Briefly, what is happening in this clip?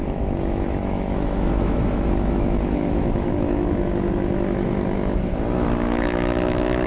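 Kawasaki Ninja 250FI parallel-twin engine running steadily at road speed, with wind rumble on the microphone.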